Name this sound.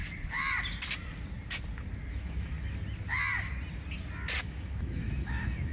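crow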